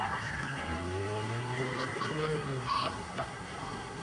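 Birds calling: several short, wavering calls, the sharpest about three seconds in, over a faint low hum.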